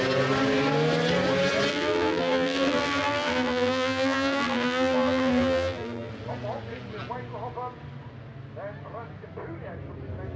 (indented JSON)
{
  "title": "Derby, UK - british motorcycle grand prix 2007 ... motogp race ...",
  "date": "2007-06-24 13:00:00",
  "description": "british motorcycle grand prix 2007 ... motogp race ... one point stereo mic to minidisk ...",
  "latitude": "52.83",
  "longitude": "-1.38",
  "altitude": "96",
  "timezone": "Europe/London"
}